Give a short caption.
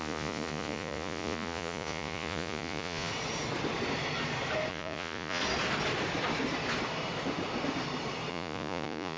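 Container flatcars of a JR Freight container train rolling past close by: a steady rumble of steel wheels with a clickety-clack over the rail joints.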